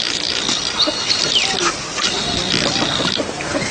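A dog and a kangaroo play-fighting on grass: scattered short, sharp clicks and faint, brief low animal sounds.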